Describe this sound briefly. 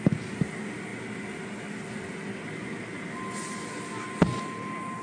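Automatic tunnel car wash heard from inside the car: a steady rumble of the wash machinery and water.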